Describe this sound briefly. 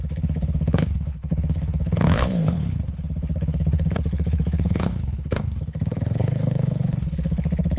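KTM Duke 390's single-cylinder engine through a Mivv slip-on exhaust, revved in about a dozen quick throttle blips that each rise and drop back to idle.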